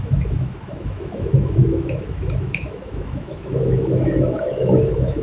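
Close-mic'd eating sounds: soft wet chewing and mouth noises with scattered small clicks, over a low uneven hum.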